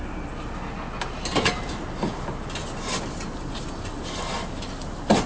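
A few short knocks and clinks of metal parts and tools being handled, the loudest about four and a half seconds in, over steady low background noise.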